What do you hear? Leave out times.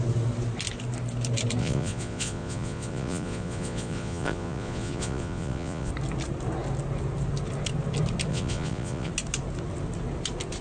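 Soft, scattered clicks, taps and light crinkles as a basting brush dabs seasoning paste onto raw fish fillets on a foil-lined baking sheet. The brush also scrapes in the glass bowl, and gloved hands touch the foil.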